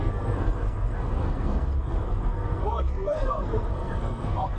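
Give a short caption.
Steady low road and engine rumble inside a moving car's cabin, picked up by a dashcam.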